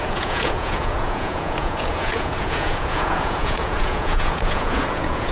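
Cord being wound and pulled tight around wooden stakes lashed to a log, with rustling, a low rumble underneath and four sharp clicks.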